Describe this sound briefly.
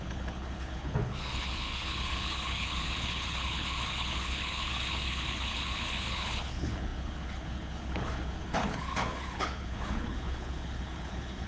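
Haas VF-4 CNC vertical mill running dry, with no coolant, under a steady low machine hum.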